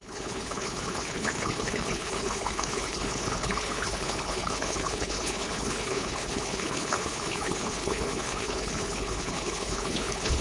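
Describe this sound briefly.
Stewed chicken simmering in a pot of brown gravy: a steady bubbling with faint scattered pops.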